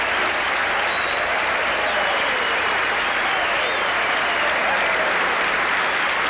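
Studio audience applauding steadily, with a few cheering voices mixed in.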